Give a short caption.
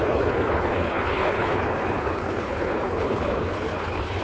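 Airbus A320 jet engines at takeoff thrust as the airliner accelerates down the runway: a continuous rushing jet noise with a low rumble beneath, swelling and easing gently.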